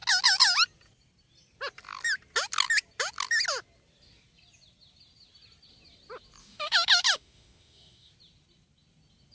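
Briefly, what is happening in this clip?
Rose-ringed (Indian ringneck) parakeets calling in short bursts of harsh, rapidly repeated screeches.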